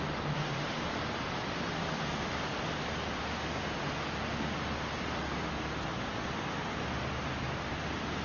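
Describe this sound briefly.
Heavy rain pouring steadily, a dense even hiss.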